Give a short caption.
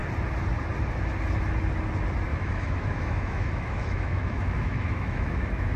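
Steady low rumble of road and wind noise from a car driving at speed.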